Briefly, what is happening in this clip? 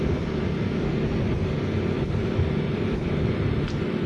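Suzuki 250 outboard motors running steadily at speed, with wind buffeting the microphone and water rushing past the hull.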